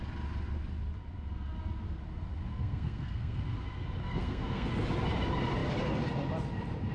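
Diesel locomotive approaching on the main line, its engine running with a loud, steady low rumble that grows louder about halfway through as it draws near.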